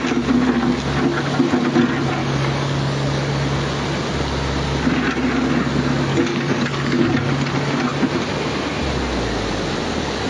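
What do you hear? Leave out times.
Mini excavator's diesel engine running, with the hydraulics whining in two spurts as the bucket works through stones.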